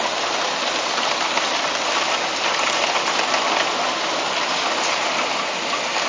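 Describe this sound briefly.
Heavy rain pouring down: a dense, steady hiss of falling water peppered with fine pattering drop ticks, swelling a little at times.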